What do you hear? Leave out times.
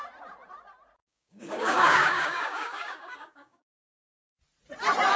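People laughing.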